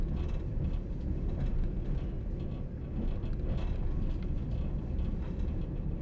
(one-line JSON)
{"title": "Somewhere between Tashkent and Bukhara, Uzbekistan - Night train, stopping and starting", "date": "2009-08-17 05:15:00", "description": "Night train, stopping and starting, juddering and shaking", "latitude": "39.98", "longitude": "67.44", "altitude": "703", "timezone": "Asia/Samarkand"}